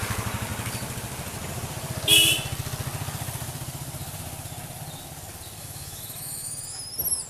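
A motor vehicle's engine, likely a motorcycle, running with a fast pulsing rumble that fades away, with a short horn toot about two seconds in. High rising chirps near the end.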